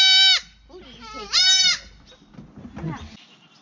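Young goat kid bleating loudly twice, high-pitched calls each about half a second long, some one and a half seconds apart.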